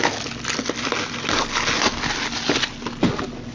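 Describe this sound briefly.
Trading-card packs and their cardboard hobby box being handled and opened: faint, irregular crinkling and tearing of pack wrappers and cardboard.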